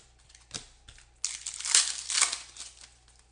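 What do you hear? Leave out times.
Trading card packs being handled: foil wrapper crinkling and cards rustling, with a couple of light taps, over a steady low electrical hum.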